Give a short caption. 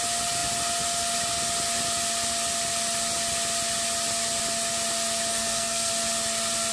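A 3536 brushless outrunner motor spinning an 8x6 three-blade propeller on a thrust stand.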